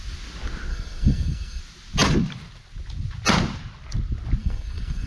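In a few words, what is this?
shotgun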